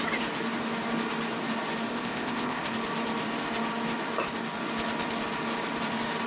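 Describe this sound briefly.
Steady machine hum with a constant hiss, a motor running in the shop.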